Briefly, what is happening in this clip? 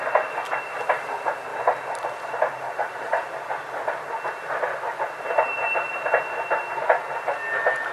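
Rapid, rhythmic exhaust chuffing of the 2-6-6-2 articulated (Mallet) steam locomotive #1309 working along the line, growing slightly louder as it comes on.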